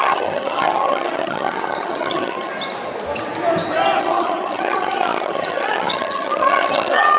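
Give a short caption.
Basketball game sound in a gymnasium.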